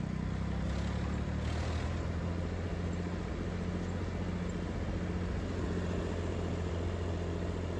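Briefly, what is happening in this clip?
Massey Ferguson 135 tractor engine running while the tractor is driven along.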